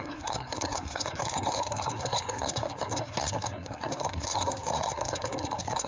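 Bicycle rattling and clattering as it rolls over a bumpy paved path: a constant run of uneven knocks from the frame and handlebar-mounted gear, over tyre noise.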